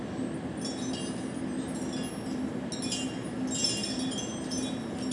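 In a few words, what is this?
glass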